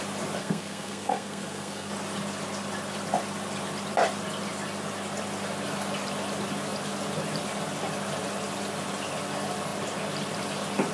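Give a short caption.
Fish-room ambience: a steady hum from aquarium air pumps under the faint bubbling and trickling of water from the tanks' sponge filters and air stones, with a few scattered clicks and drips.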